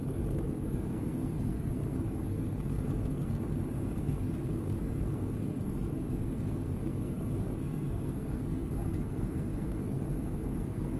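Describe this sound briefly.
Cabin noise of a jet airliner descending on approach to land: a steady, low drone of engines and airflow that holds even throughout.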